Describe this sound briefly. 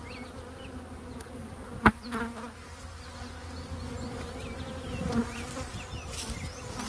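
Honey bees buzzing in a steady hum around an open hive as a frame thick with bees is lifted out.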